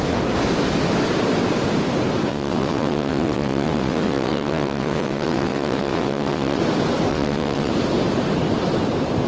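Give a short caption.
Ocean surf breaking on a sandy beach: a steady rushing wash of waves.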